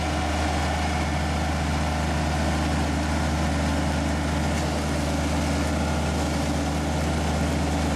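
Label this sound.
tractor engine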